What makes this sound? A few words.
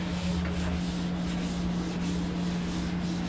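board rubbing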